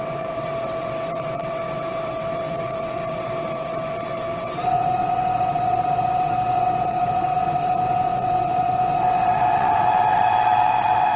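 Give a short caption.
CNC-converted South Bend lathe turning a spinner ball crank under flood coolant, the coolant splashing over a steady drive whine.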